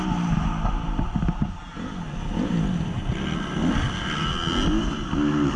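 2014 Honda CRF 250's single-cylinder four-stroke engine revving up and down repeatedly as the throttle opens and closes, with a short dip in loudness about one and a half seconds in.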